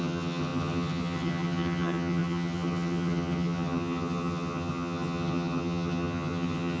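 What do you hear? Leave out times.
Shantui crawler excavator's diesel engine running steadily under load while it digs mud.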